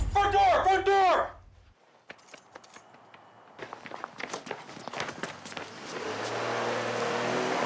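A loud shout over a low drone, then after a short lull a quick scatter of footsteps and knocks, with a low engine hum rising from about five and a half seconds in.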